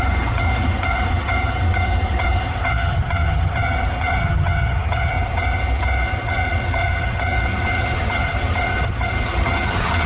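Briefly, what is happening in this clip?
A Keihan 8000-series electric train approaching and running past close by.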